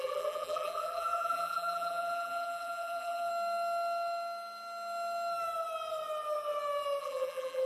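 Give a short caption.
Siren wailing.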